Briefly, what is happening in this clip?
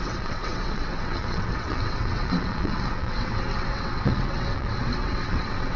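Heavy diesel earthmoving machinery running steadily, a constant engine rumble under a noisy hiss.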